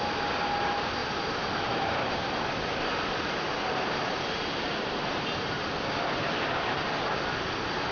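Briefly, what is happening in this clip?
Boeing 787-8 Dreamliner's twin turbofan engines at takeoff thrust during the takeoff roll: a steady jet rush with a thin high whine on top, growing louder as the airliner accelerates to liftoff.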